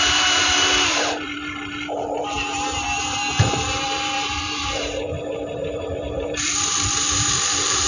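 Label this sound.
RC excavator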